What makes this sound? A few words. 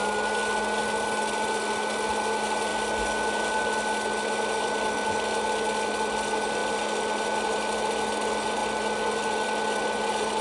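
popcorn popper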